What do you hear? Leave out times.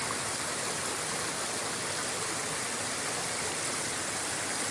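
Mountain stream rushing over rocks, a steady unbroken flow of water noise.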